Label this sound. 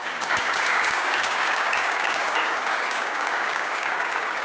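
applause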